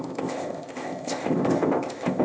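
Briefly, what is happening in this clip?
Grill brush scrubbing the greasy underside of a pellet grill's metal cooking grate in quick, repeated back-and-forth strokes, scraping off baked-on residue.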